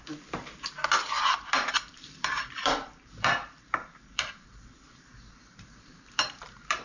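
Metal serving spoon and cutlery clinking and scraping against a metal baking tray and plates while dolma is served. A quick run of clinks comes in the first half, and two single clinks come near the end.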